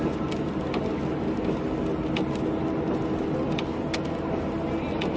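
A car driving on a wet road, heard from inside the cabin: steady engine and tyre noise with scattered sharp ticks.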